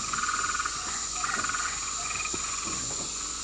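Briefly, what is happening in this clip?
Rainforest night chorus: a steady, high insect drone under many frogs calling in short, repeated notes that overlap irregularly, with a few sharp clicks scattered through.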